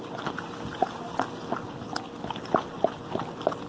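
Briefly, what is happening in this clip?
Wet clicking mouth sounds of a Border Collie mother licking and chewing at her newborn puppy and its birth sac.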